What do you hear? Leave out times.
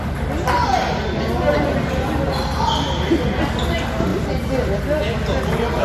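Table tennis balls clicking off the table and paddles in quick rallies, the short ticks coming in irregular runs with a few louder smashes, over a steady background of voices chattering in the hall.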